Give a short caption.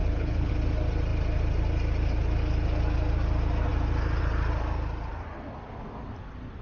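Narrowboat's diesel engine running steadily while cruising, heard on board. A quieter, steady low hum comes first.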